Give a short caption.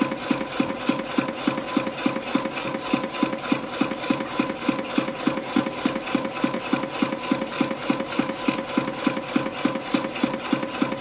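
CNC spring coiling machine forming 0.35 mm wire into compression springs at about 200 springs a minute.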